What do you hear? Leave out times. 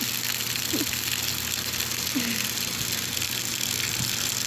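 A thin stream of water pouring from a spout and splashing steadily into a pond. A few short, low, downward-sliding calls sound over it.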